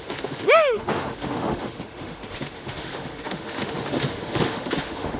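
Cyclone wooden roller coaster train clattering and rattling along its wooden track, with a rider's short rising-and-falling whoop about half a second in. Near the end the noise swells into a louder rush as the train tips over into a drop.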